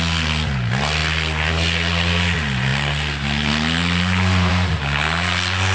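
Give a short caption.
Polaris RZR 800 side-by-side's twin-cylinder four-stroke engine revving hard under way through snow, its pitch dropping and climbing again several times as the throttle is lifted and reapplied, with a steady hiss above the engine.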